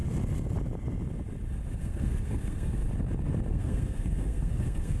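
Hero Glamour single-cylinder motorcycle riding along at a steady speed: a steady low rumble of the engine and wind buffeting the microphone.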